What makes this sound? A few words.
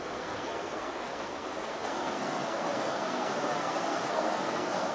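river water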